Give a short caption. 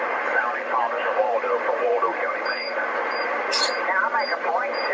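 A distant amateur operator's voice received on single sideband through a Kenwood TS-450S transceiver's speaker. The speech is thin and confined to the mid-range, with a steady low hum under it.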